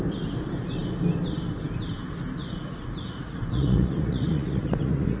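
A songbird repeats a short two-note phrase, a high note followed by a falling note, about eight times at nearly two a second, then stops. A low, steady rumble runs underneath.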